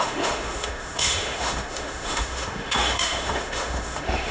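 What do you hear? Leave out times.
Hands kneading soft rice-flour dough on a stainless steel plate: a low rubbing and pressing, with a few sharp metallic clinks as the plate shifts and knocks under the pressure.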